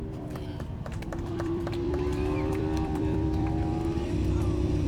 Towcester, UK - british motorcycle grand prix 2022 ... moto grand prix ...
british motorcycle grand prix 2022 ... moto grand prix practice start ... dpa 4060s on t bar on tripod to zoom f6 ...